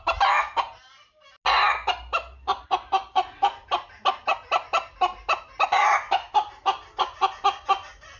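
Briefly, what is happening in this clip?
Red junglefowl rooster calling for hens.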